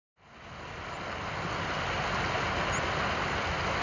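Steady outdoor ambience fading in from silence about half a second in: an even rushing hiss, with two faint high chirps.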